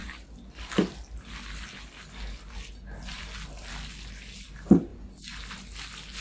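Hands squeezing and mixing a wet stuffing of rice, bulgur, chopped tomato and herbs in a glass bowl: soft squelching and rustling, with two short knocks, the louder one about five seconds in.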